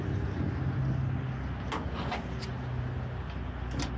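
TommyGate G2 service-body liftgate in operation: a steady motor hum as the platform unfolds, with a few sharp metallic clanks about two seconds in and again near the end.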